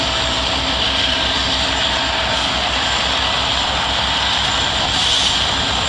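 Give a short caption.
Freight train rolling past: steady rumble of the cars on the rails.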